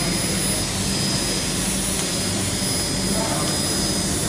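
Fiber laser cutting machine cutting holes in sheet metal: a steady hissing rush of the cut, with a constant hum and a thin high whine.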